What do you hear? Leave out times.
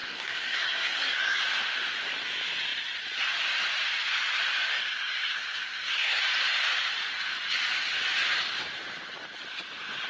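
Small waves breaking and washing up a pebbly shingle beach.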